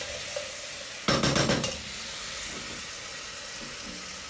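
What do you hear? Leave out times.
Chopped onions sizzling in a stainless steel pot on a gas hob while a wooden spoon stirs them.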